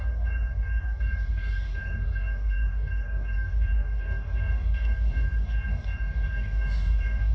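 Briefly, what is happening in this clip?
Diesel freight locomotive passing with a steady engine rumble.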